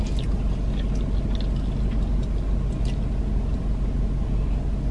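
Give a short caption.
Mouth sounds of biting and chewing a fried mozzarella stick, with faint crunches now and then, over the car's steady low hum.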